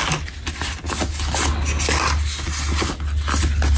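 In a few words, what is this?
banknotes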